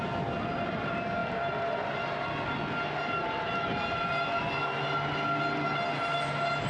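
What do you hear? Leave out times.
Engines of several racing trucks running hard at high, steady revs as the pack passes.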